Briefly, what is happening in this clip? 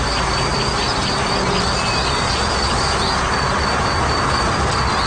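Honeybees buzzing as they fly in and out of a Warré hive entrance.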